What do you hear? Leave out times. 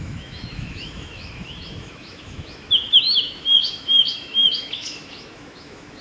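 Male blue-and-white flycatcher singing.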